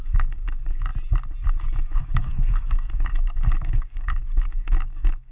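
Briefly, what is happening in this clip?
Wind buffeting a helmet-mounted camera's microphone in a steady low rumble, with many quick, irregular knocks and rattles of helmet and gear as the wearer moves.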